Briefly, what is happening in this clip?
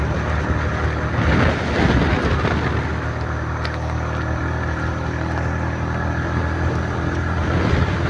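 Motorcycle engine running steadily at cruising speed, with road and wind noise.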